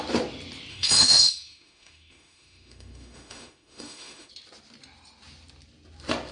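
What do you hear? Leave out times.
A blade cutting and tearing through a tape-wrapped cardboard parcel: irregular bursts of scraping and ripping.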